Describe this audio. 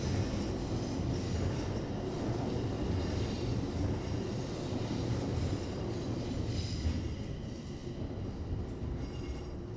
Soundscapes > Urban
Subway Train Passing
Sound of the tunnelbana (local subway) passing twice up close, at about 10m away and then a tramway passing in between further away. Distant highway in the background. Recorded in 6 channels surround, L, R, Ls, Rs, Lt and Rt. The uploaded file has10 channels to easily fit into a Dolby Atmos bed track in the following channel layout: L, R, C, LFE, Ls, Rs, Lr, Rr, Lt, Rt. The C, LFE, Lr and Rr are left empty. Try panning the surrounds into the rear channels to get a more immersive sound.